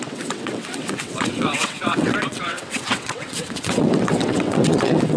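A basketball being dribbled on an outdoor hard court, with sharp bounces, under players' voices calling out. The activity grows louder in the last second or two.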